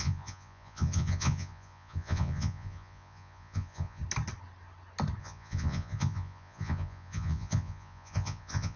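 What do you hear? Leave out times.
Computer keyboard being typed on in quick, irregular runs of key clicks with short pauses between them, over a low steady hum.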